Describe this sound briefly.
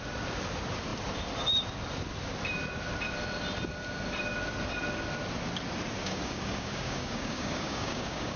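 A VLT Carioca light-rail tram passing slowly through city street traffic.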